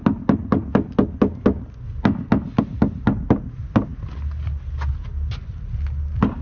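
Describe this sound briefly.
Hammer tapping on a composite plastic mould panel to loosen it from a cast concrete planter during demoulding.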